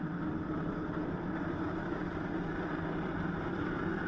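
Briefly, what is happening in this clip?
Jet ski engine driving a flyboard through its hose.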